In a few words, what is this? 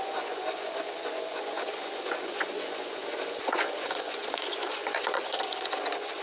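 bar clamp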